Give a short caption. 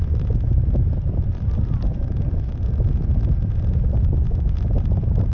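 Wind buffeting the microphone of a camera on a parasail harness high above the sea: a steady, dense low rumble.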